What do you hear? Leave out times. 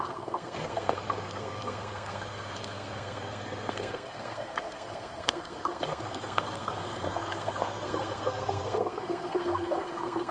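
Continuous watery crackling and trickling, a dense patter of fine ticks that swells and eases.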